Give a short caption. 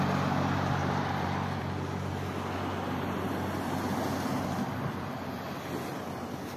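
A car driving by on a wet, slushy road.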